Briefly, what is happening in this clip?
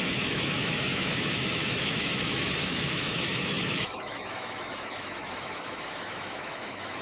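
Steady engine and airflow noise inside a firefighting aircraft's cabin in flight.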